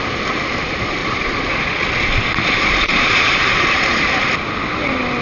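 Whitewater rapids rushing steadily around a kayak, heard from a camera at water level. A single sharp click about halfway through.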